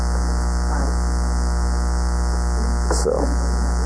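A steady low electrical mains hum, with one short spoken word near the end.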